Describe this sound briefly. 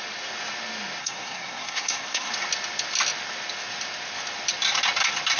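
Irregular clicking and rattling of wires and small parts being handled against the sheet-metal housing of a fluorescent light fixture during rewiring.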